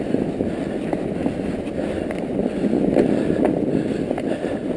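Mountain bike rolling through fresh snow: a steady low rumble of tyres in snow and the bike rattling. Two sharp clicks come a little over three seconds in.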